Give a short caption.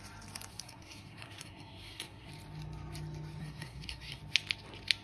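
Scissors snipping and plastic crinkling.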